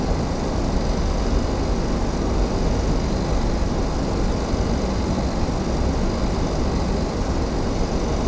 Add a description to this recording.
recorded in the back of a restaurant, near the delivery ramp and staff entrance. you can hear staff laughs and conversations through the buzz of AC units. (roland r-07)